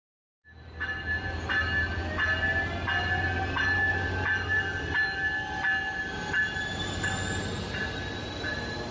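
Coaster commuter train's Siemens Charger diesel-electric locomotive going by, cutting in abruptly just under a second in: a steady low engine drone, its bell ringing about every 0.7 seconds, and a whine rising slowly in pitch as the train gathers speed.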